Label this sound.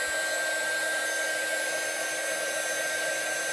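heat tool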